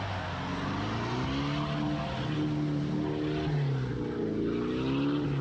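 Mahindra Thar's engine revving up and down several times under heavy load as the SUV ploughs into deep mud with its wheels spinning, bogging down until its front end is stuck.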